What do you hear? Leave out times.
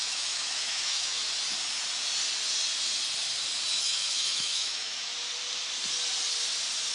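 Hood-type shrink-wrapping machine running with a steady hiss, with film being sealed around a magazine.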